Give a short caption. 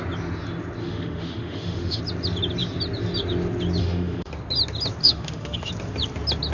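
Baby chicks peeping: many short, high cheeps in quick succession, several birds calling over one another, with a low steady rumble underneath.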